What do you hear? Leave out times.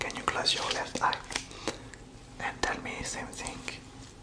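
Soft close-up whispering, with a long middle stretch of many quick, faint clicks.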